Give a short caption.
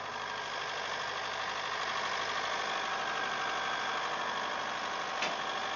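Four-row rice combine harvester running while harvesting, its diesel engine and cutting and threshing machinery making a loud steady drone.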